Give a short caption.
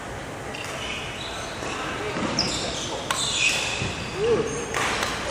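Badminton rally in a large, echoing sports hall.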